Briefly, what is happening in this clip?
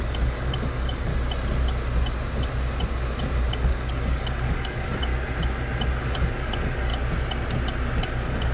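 Inside a car's cabin: a steady hum of the engine and road.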